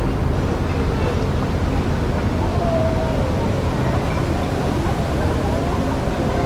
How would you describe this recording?
Berlin Stralau, Spree river bank ambience, various traffic: waterplane starting, joggers, bikers, boats